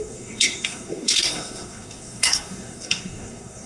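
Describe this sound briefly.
Glass ФЭУ-85А photomultiplier tubes clinking and knocking against each other as they are turned over in the hands: an irregular scatter of sharp clicks.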